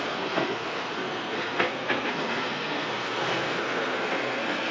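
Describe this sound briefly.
Heavy earth-moving machinery at work: bulldozer and rock haul truck diesel engines running under a steady clatter of metal.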